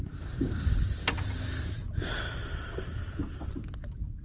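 Steady wind rumble on the microphone over water noise around a small boat, with a couple of faint clicks as a hook is worked out of a small fish's mouth.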